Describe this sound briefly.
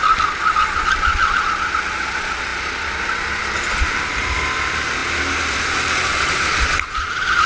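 Go-kart engine running hard on a lap, its pitch rising and falling through the corners, heard from the onboard camera on the kart. Tyres squeal several times in the bends, over a steady low rumble.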